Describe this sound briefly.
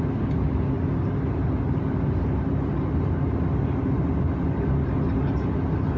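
Steady cabin noise of a Bombardier CRJ-700 regional jet in its climb after takeoff: its two rear-mounted turbofan engines and the rushing air give an even rumble with a steady low hum through it, and a few faint clicks.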